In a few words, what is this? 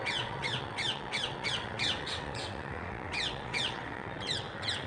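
parakeet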